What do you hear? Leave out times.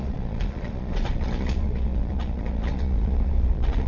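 City bus heard from inside the cabin while under way: a steady low road rumble with the engine note rising and falling as the bus speeds up and slows, and scattered short rattles and knocks.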